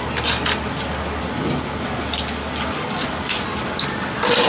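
Boiled scallop shells clicking and scraping as meat is picked out of them by hand, in scattered short clicks, with a louder noisy burst near the end.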